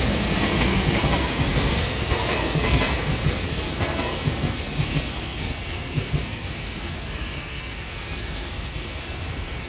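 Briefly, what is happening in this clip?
A train passing on nearby track.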